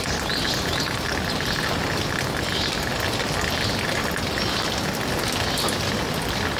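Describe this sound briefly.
Light rain falling on a stone wall: a faint, steady hiss dotted with many small drop ticks.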